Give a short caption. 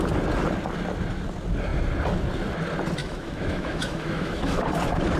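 Fat-tire bike rolling over a rough trail: a steady rumble from the wide tyres, with scattered clicks and knocks from the rigid bike as it takes hits.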